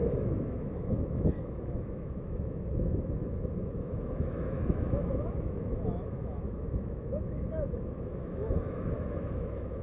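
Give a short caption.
Steady rumble of wind and road noise from a moving car.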